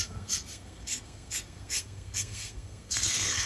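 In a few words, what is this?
marker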